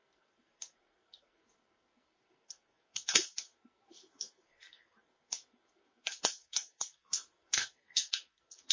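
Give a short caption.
Mustard seeds popping in hot oil for tempering (tadka). A few scattered pops come first.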